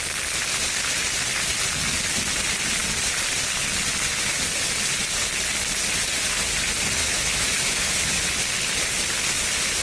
Alnwick, UK - Torricelli ... water sculpture ...
Alnwick gardens ... Torricelli by William Pye ... an installation that shows hydrostatic pressure ... starts at 01:10 mins ... finishes 05:30 ... ish ..? lavalier mics clipped to baseball cap ...